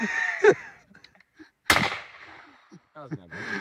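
A single gunshot about two seconds in, a sharp crack with a short echoing tail, with a man's voices and laughter before and after it.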